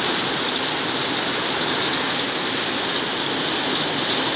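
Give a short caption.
Heavy rain falling in a steady downpour, drumming on corrugated metal roofing.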